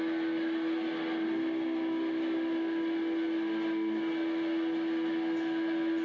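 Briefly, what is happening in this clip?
Electric guitar feedback through an amplifier: one loud tone held steady, over a noisy wash of distorted sound.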